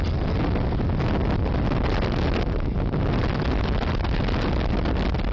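Vehicle travelling fast, its rush of wind and running noise very loud and buffeting the microphone, dropping off suddenly near the end.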